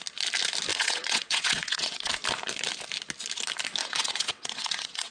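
Foil trading-card pack wrapper being torn open and crinkled by hand, a dense continuous crackle.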